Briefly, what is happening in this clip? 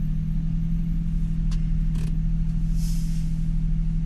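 Stock Toyota GR Yaris, its 1.6-litre turbocharged three-cylinder G16E-GTS engine heard with road noise in city driving.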